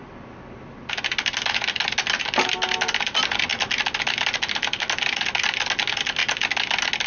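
Fast, continuous typing on a computer keyboard, a dense patter of key clicks that starts about a second in after a faint hum.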